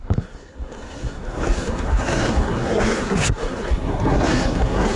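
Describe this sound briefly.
Legs wading through shallow seawater, sloshing and splashing in a steady walking rhythm, with wind buffeting the microphone.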